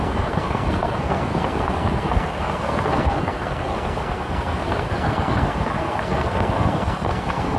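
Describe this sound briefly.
A motorbike riding along a road: steady engine and road noise with wind buffeting the microphone.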